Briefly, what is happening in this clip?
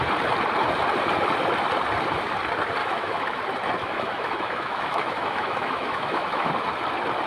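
Many fish thrashing and splashing together at the surface of shallow, muddy water, a dense continuous rush of splashing.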